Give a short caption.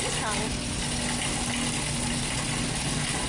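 Indoor ambience of a large retail store: a steady hum under a constant wash of noise, with distant, indistinct shopper voices.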